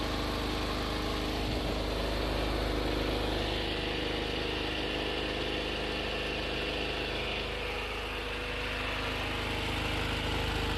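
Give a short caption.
A high-compression (18.6:1) diesel engine converted to run on woodgas, running steadily under its own power and belt-driving a generator.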